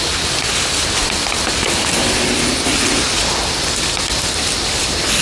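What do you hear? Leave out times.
Macaques moving through grass and leaf litter: scattered sharp clicks and snaps over a faint steady outdoor hiss.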